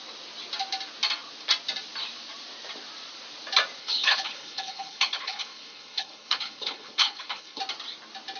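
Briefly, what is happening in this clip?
Wind chime clinking irregularly.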